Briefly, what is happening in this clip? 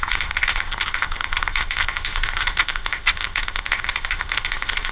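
Continuous fast typing on a Tofu65 mechanical keyboard fitted with lubed Gateron Ink Black linear switches in a tray-mounted polycarbonate plate, under PBT keycaps: a steady, dense run of keystroke clicks.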